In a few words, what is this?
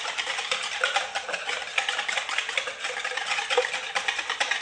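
whisk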